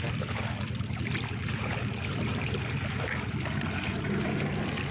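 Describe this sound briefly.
Muddy water gushing steadily through a cut in a mud bank and splashing down into a woven bamboo basket full of small fish.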